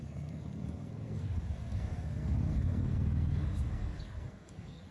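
Outdoor street ambience: a low rumble that swells about two and a half seconds in and fades toward the end, with a couple of faint high chirps near the end.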